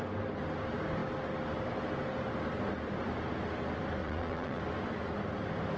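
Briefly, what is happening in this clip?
Škoda 15Tr trolleybus running while being driven slowly, heard from the driver's cab: a steady mechanical drone with a constant whine above it.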